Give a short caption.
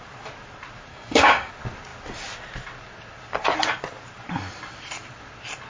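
Paper and felt being handled on a tabletop: mostly quiet.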